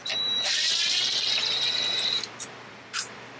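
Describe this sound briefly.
Ridgid cordless driver on its lowest setting, backing Phillips-head screws out of a track saw's dust shroud. Its motor gives a high whine in three runs.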